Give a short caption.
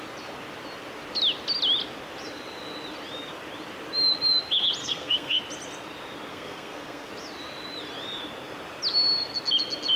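Male blue-and-white flycatcher singing.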